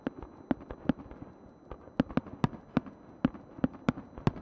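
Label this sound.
fireworks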